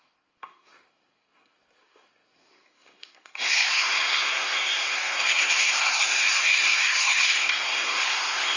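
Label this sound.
angle grinder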